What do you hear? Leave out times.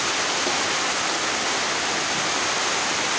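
Steady, even hiss of chopped chilies cooking in a pan on a gas stove.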